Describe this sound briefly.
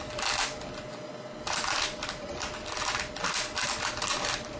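Rubik's cube with smooth Cubesmith tiles being speed-turned.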